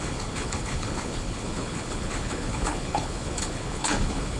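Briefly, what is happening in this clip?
Newcomb 1625M tube amplifier hissing steadily through its speaker, broken by about five sharp crackles and pops as a front-panel control is worked. The crackling comes from a touchy, dirty contact that needs contact cleaner.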